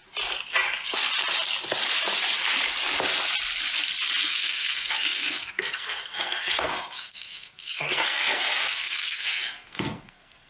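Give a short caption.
Clear plastic wrap being cut and torn off.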